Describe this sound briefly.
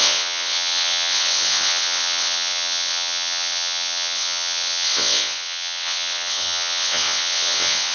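Thin-sliced beef and garlic cloves sizzling on a hot flat griddle plate, with frequent clicks and scrapes of two spatulas turning and tossing the meat against the plate.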